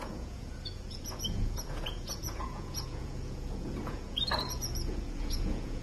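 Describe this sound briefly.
Pet canaries in a cage giving short, faint chirps at irregular intervals.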